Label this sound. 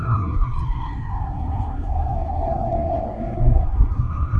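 siren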